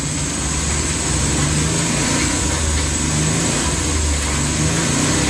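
Suzuki K6A three-cylinder engine idling steadily, heard from inside the cab, with a clanking rattle that the mechanic puts down to a very noisy timing chain and a noisy crankshaft main journal bearing that sets the engine vibrating.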